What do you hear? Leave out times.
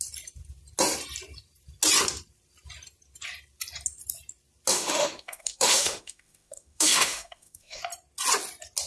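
Spatula stirring and tossing fried potato, anchovies and onion in a non-stick wok.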